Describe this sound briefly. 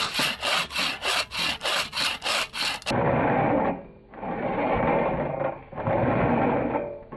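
Wooden-framed bow saw cutting through a birch branch, preceded by a few sharp clicks.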